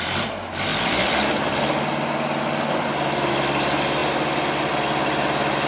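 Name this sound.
skid steer engine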